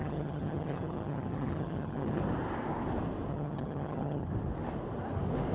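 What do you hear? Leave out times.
Wind buffeting a body-worn GoPro action camera's microphone: a loud, steady rumbling noise.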